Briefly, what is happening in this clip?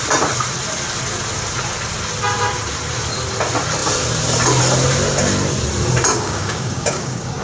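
A metal spoon knocking and scraping against a cooking pot as sliced vegetables are tipped in and stirred on a gas stove.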